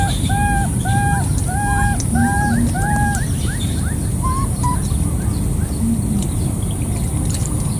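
A run of six short, clear, even-pitched animal calls, a little under two a second, stopping about three seconds in and followed by a few faint chirps, over a steady low outdoor rumble.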